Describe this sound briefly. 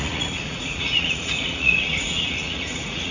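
Outdoor ambience.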